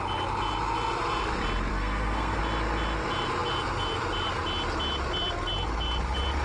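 A backup alarm beeping steadily, about two high two-tone beeps a second, over the low running of a heavy vehicle's engine, whose rumble swells and eases.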